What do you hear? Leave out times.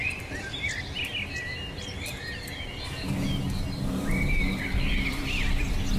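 Small birds chirping and twittering busily, many quick high chirps overlapping.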